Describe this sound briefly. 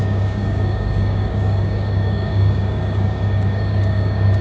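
Steady aircraft engine drone heard inside the cabin: a constant low hum with a few thin, steady whining tones above it.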